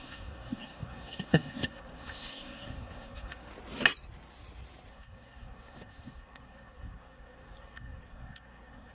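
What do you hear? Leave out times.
A person chewing and eating rambutan.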